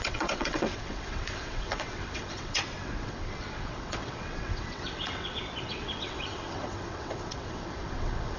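Sharp clicks and knocks from a folded roof-top tent and its fittings on a roof rack being handled: a quick cluster of them about half a second to half a second in, then scattered single clicks. Faint bird chirps around the middle.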